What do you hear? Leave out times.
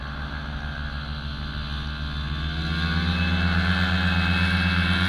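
Paramotor engine and propeller running steadily, growing louder as the wing comes close.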